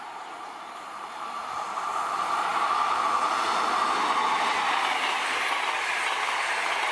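Electric locomotive-hauled passenger train passing at speed: the rushing rolling noise of wheels on rail grows louder as the locomotive arrives about two seconds in, then holds steady as the coaches go by.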